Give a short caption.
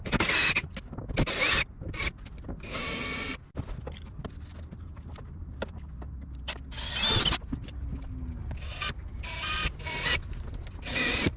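Cordless drill/driver whirring in short repeated bursts while driving screws into a sheet-metal window screen cover, with sharp clicks and handling knocks between the bursts.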